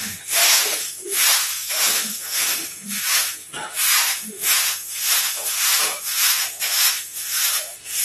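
Soft grass broom swishing across stone paving in steady strokes, about one a second.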